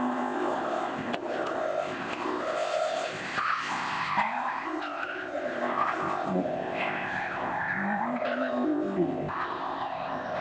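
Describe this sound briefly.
BMW M3's straight-six engine revving hard and falling back again and again as the car is thrown sideways through a slalom. Its tyres squeal and skid while spinning.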